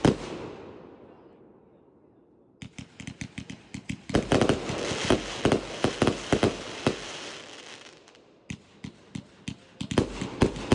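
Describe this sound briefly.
Jammin 191-shot consumer firework cake firing in rapid volleys of sharp reports as its shots launch and burst.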